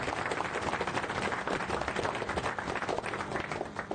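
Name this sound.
applause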